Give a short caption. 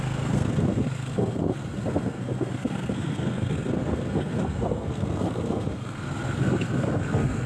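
Motorcycle engine running steadily while riding along a road, with rough, fluctuating road noise.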